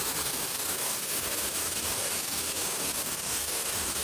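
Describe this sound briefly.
Steady, even rush of falling water, as from a waterfall.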